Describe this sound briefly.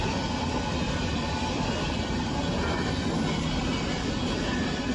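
Freight train of empty coal hopper cars rolling past at a grade crossing: a steady rumble and rattle of wheels on the rails.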